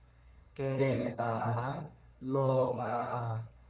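A man's voice slowly chanting two Pali words, 'kesā' then 'lomā' (head hair, body hair), each drawn out for about a second. They are the first of the five basic meditation objects, recited one at a time.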